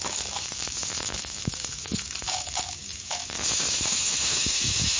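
Freshly washed rice poured into hot oil and whole spices in a karahi, sizzling with many small crackles. The sizzle swells louder about three and a half seconds in.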